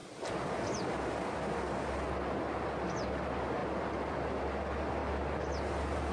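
A steady rushing noise that starts suddenly under half a second in, with a low rumble beneath it and three faint, short, high chirps spread through it.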